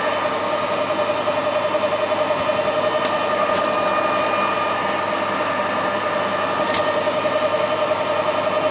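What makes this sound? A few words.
lathe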